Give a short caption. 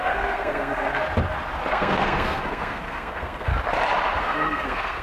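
Ice hockey rink during play: indistinct voices from the stands and bench over a steady hall din, broken by about six sharp, low thuds.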